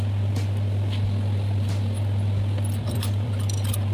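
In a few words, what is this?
wire handling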